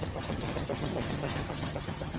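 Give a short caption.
Steam traction engine running, its exhaust beating in a rapid, even rhythm.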